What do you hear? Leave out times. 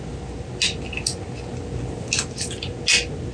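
Small machined aluminum parts of a stop-motion puppet arm clicking and clinking as they are handled and fitted together.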